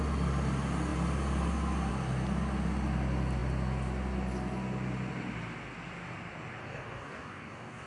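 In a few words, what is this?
vehicle engine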